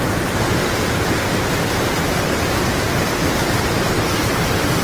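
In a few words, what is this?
stream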